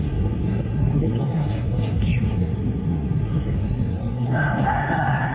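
Steady low outdoor background noise with a few quick bird chirps. Near the end a short held tone starts, and the sound then cuts off suddenly.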